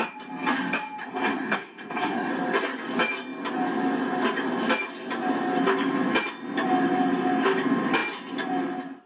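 Tractor-mounted post driver hammering a steel post into the ground: repeated sharp metallic blows, irregular at about one to two a second, some with a short ring, over the steady running of the tractor's engine. The blows stop shortly before the end.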